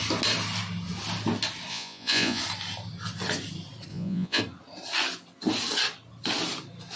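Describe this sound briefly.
Hands rubbing and squeezing crumbly maida-and-sooji flour in a steel bowl, in irregular rasping strokes with a few sharper knocks. This is the flour being worked with ghee and a little warm water as the samosa dough starts to come together.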